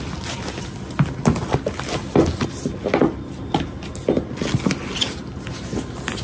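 Paperback books being handled and set down on a glass tabletop: a scatter of soft knocks and cover rustles, the loudest knock about two seconds in.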